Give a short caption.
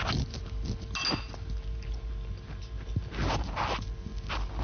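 Irregular light knocks, scrapes and clinks of a spoon in a bowl and people moving about a kitchen on a hard floor, with a faint steady hum underneath.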